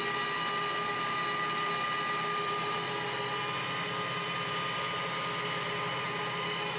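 Antonio Carraro 10400 TTR tractor's diesel engine running steadily while driving a PTO-driven BCS Rotex NT R6 mower, heard from inside the cab, with a steady high-pitched whine over it.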